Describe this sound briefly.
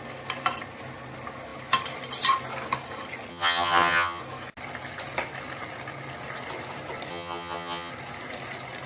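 A metal spoon stirs and scrapes beef in an aluminium pressure cooker, with clinks against the pot, over a steady sizzle of the meat frying in its masala.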